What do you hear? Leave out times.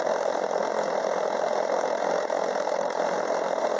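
Craftsman 6-inch metal lathe running steadily while its gear cutter cuts a tooth space in a steel gear blank.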